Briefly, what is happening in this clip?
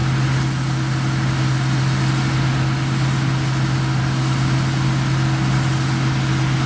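Case IH 1660 combine running steadily while harvesting soybeans with a 20-foot 1020 head: a steady low drone.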